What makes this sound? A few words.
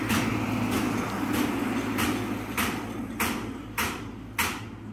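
hammer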